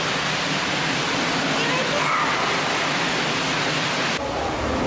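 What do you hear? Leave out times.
Steady rushing of water from a penguin pool.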